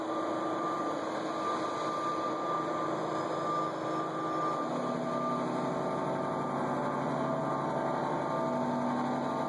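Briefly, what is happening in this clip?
Milling cutter roughing the bore of a steel crankshaft half-shell on a heavy machine spindle: a steady cutting and machining noise during heavy material removal, with a few held tones that shift through the pass.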